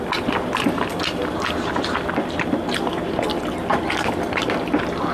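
Two people eating rice and fish curry with their hands: chewing and mouth smacks, heard as a scatter of short, sharp, irregular clicks.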